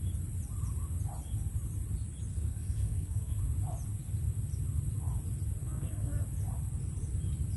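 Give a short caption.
Steady high-pitched chorus of insects, with short faint bird chirps scattered through and a low steady rumble underneath.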